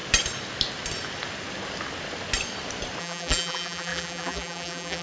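Rava medu vadas deep-frying in hot oil: a steady bubbling sizzle, with a few sharp clinks of a metal spoon against the steel pan as they are turned.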